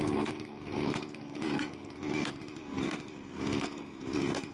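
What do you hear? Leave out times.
Gas chainsaw running steadily.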